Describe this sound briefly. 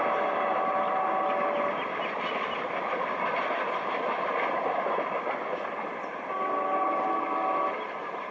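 Passenger train rattling over the track as it moves away, the noise slowly fading, while the WDG3A ALCo diesel locomotive's air horn sounds a chord of several notes in four blasts.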